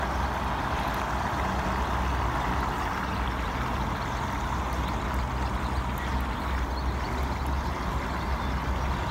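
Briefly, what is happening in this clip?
Waverunner Mk3 bait boat's electric drive motors running steadily at half throttle as the boat moves out under power, a steady hum over low rumble.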